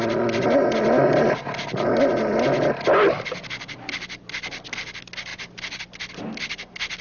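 Doberman pinschers whining and growling in wavering pitched tones, with a single short loud bark-like burst about three seconds in, then quieter panting and snuffling.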